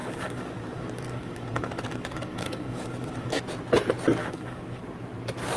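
Scissors snipping through printed paper: a few faint snips, then two sharper snips about a third of a second apart, about three and a half seconds in.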